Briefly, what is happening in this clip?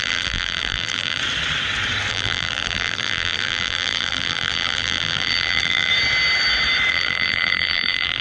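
HO scale model train running on track, heard close up from a camera car on the train: a steady, dense rattle of wheels and motor.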